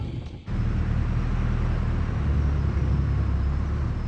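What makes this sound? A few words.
vehicle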